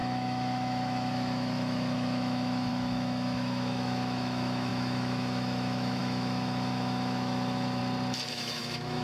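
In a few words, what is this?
wood chipper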